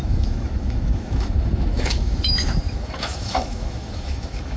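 Steady low rumble with a few sharp clinks and knocks, most of them between about two and three and a half seconds in.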